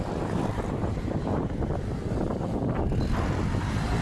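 Small commuter motorcycle engine running as the rider turns the bike on loose dirt, with wind rumbling on the microphone.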